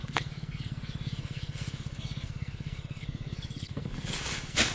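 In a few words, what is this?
plastic bag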